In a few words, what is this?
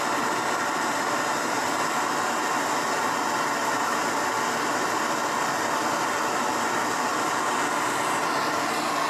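gas torch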